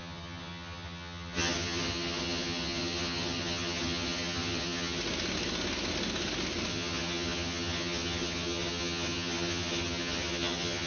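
Impact wrench hammering on the crankshaft pulley bolt of a stripped 5.7-litre V8 block. The rapid rattle starts about one and a half seconds in, runs for about ten seconds and stops suddenly, and a sharp knock follows near the end.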